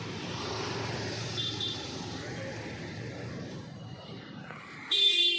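Road traffic passing, with engines and tyres making a steady noise. Two faint short horn beeps come about one and a half seconds in, and a loud, short buzzy horn blast near the end.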